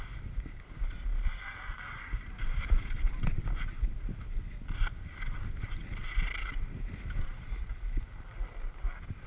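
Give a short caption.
Skis sliding and scraping over tracked-up snow on a traverse, a steady hiss that swells into louder scrapes several times, with scattered clicks. Wind rumbles low on the microphone throughout.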